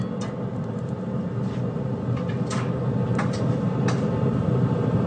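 Several light metallic clinks as a wire drumstick rack is lifted off the steel grates of a pellet grill with metal tongs, over the grill's steady low running hum.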